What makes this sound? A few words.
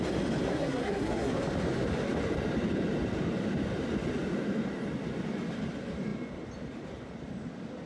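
train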